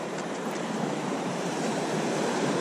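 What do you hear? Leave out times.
Small waves breaking and washing on the shore in a steady surf hiss.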